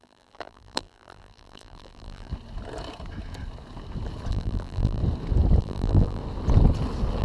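Mountain bike rolling down a dirt forest trail: tyre rumble and wind buffeting the camera microphone grow steadily louder as the bike picks up speed. A couple of sharp clicks come about half a second in.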